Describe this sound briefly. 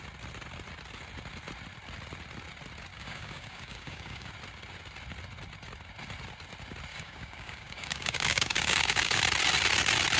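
Spirit of Freedom consumer firework fountain spraying sparks.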